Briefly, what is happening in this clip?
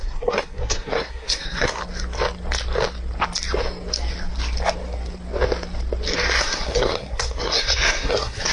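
Close-up crunching of ice chunks being bitten and chewed: a dense, continuous run of crisp crunches, over a steady low hum.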